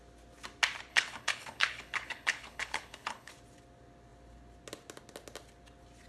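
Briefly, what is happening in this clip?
Tarot cards being shuffled and handled.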